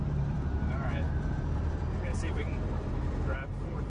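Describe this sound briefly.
The Snyder ST600-C's rear-mounted 600cc twin-cylinder motorcycle engine drones steadily under load, heard from inside the cabin over road noise.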